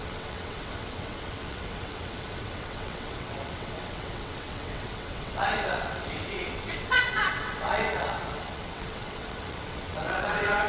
Ascolto il tuo cuore, città, I listen to your heart, city. Several chapters **SCROLL DOWN FOR ALL RECORDINGS** - Round midnight last day of students college opening in the time of COVID19
"Round midnight last day of students college opening in the time of COVID19" Soundscape
Chapter CXXI of Ascolto il tuo cuore, città. I listen to your heart, city
Saturday, August 1st, 2020, four months and twenty-one days after the first soundwalk (March 10th) during the night of closure by the law of all the public places due to the epidemic of COVID19.
Start at 00:28 a.m. end at 01:06 a.m. duration of recording 38’23”
The students college (Collegio Universitario Renato Einaudi) close on this day for summer vacation.
Go to following similar situation, Chapter CXXII, first day of college closing.
Torino, Piemonte, Italia